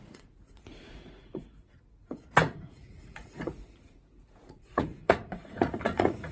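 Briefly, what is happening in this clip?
Clicks, knocks and rubbing as the metal parts and wiring of a toasted sandwich maker are handled and fitted together during reassembly.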